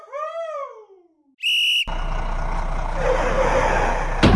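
A plastic toy vehicle splashing into a river about four and a half seconds in, the loudest sound, after flying off a wooden ramp; under it steady outdoor noise with a low hum. Before that, a high whistle-like tone holds and then glides up and down, and a short high beep sounds.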